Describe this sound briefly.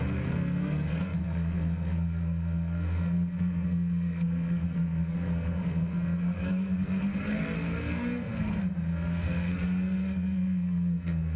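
Race car engine heard from inside its stripped, caged cabin, running hard at track speed.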